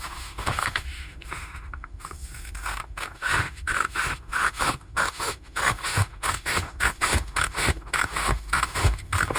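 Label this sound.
scissors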